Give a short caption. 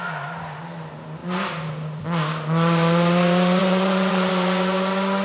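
Rally car engine at full throttle, revs climbing and dropping through the gears.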